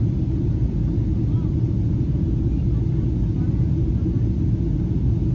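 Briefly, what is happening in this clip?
Steady cabin noise inside a Boeing 777-200LR descending on approach: engine and airflow noise, heaviest in the low range.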